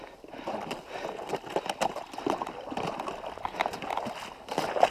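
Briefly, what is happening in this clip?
A person wading through shallow lake water, with a splash and slosh at each stride.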